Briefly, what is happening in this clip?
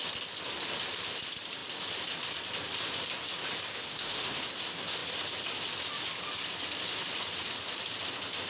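Heavy rain mixed with hailstones falling on a paved yard: a dense, steady hiss of countless small impacts.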